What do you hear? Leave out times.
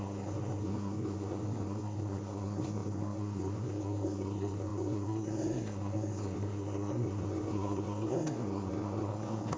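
A heavy-machine engine running steadily: a low, even drone with small shifts in pitch and no change in loudness.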